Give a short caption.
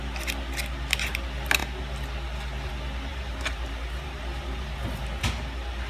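White plastic fork and knife cutting a syrup-soaked pancake, scraping and tapping on a paperboard tray in scattered small clicks, a few of them sharper. A steady low hum runs underneath.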